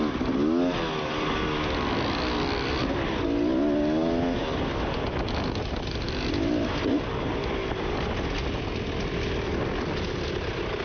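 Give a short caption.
Beta enduro dirt bike engine revving up and down again and again as it is ridden along single track, with a steady rush of wind on the microphone underneath.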